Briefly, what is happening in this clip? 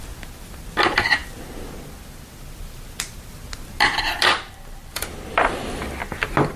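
Scattered small clicks, taps and short scrapes of a plastic tablet housing, tablet and cable connector being handled on a desk.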